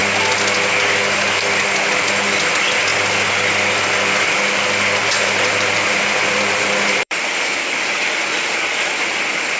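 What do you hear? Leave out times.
Steady hum and rush of a broiler house's ventilation machinery.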